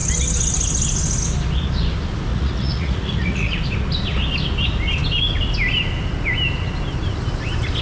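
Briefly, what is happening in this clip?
Songbirds singing, with repeated high chirps and trills that step downward in pitch, over a steady low rumble.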